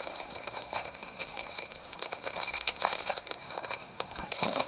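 Clear plastic packaging crinkling in short, irregular crackles as hands try to pull and tear it open.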